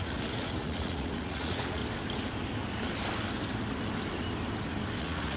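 Wind buffeting the microphone by open water: a steady low rumble with a fainter hiss above it.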